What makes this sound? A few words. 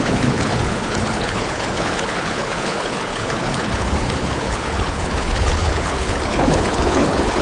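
thunderstorm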